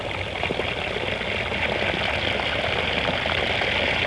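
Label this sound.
running water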